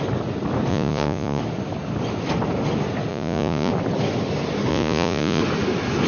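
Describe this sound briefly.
John Deere 1433 four-string small square baler working in hay.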